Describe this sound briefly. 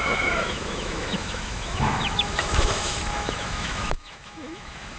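Chickens calling in the yard: clucking, with many short high peeps repeating throughout.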